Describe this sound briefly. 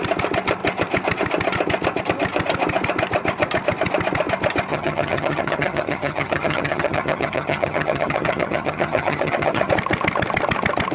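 Small stationary engine running steadily with a fast, even beat, turning a flat-belt pulley and line shaft that drives a fodder chaff cutter.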